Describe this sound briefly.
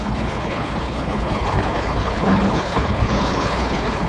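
Hydraulic crawler excavator's diesel engine running under working load, its note rising and falling as the arm digs and swings, over the rush of river water.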